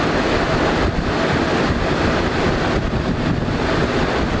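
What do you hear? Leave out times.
1998–99 Lasko 3733 20-inch box fan running on high.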